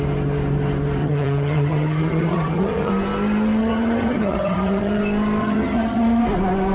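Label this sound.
race car engine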